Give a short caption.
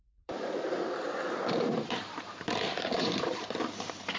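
The tail of an intro sting fades out. After a short gap, wheels roll on asphalt and a rider crashes onto the pavement.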